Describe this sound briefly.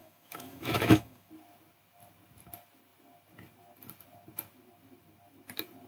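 Intermittent clicks, taps and knocks of a small circuit board, its wires and a soldering iron being handled on a cork mat.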